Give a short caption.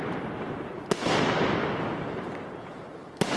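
A professional fireworks display.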